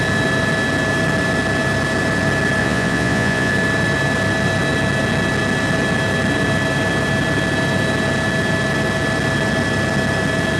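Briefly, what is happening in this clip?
Cabin noise of a Bell 206 helicopter in flight: the turboshaft engine's steady high whine over a dense low rumble from the rotor and airframe.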